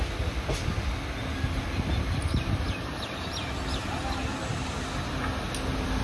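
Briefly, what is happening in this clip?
Passenger train running, heard from the open doorway of a coach: a steady low rumble of the wheels on the rails with scattered sharp clacks and knocks.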